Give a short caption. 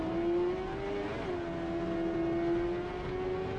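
Dirt-track race car engine heard from inside the cockpit.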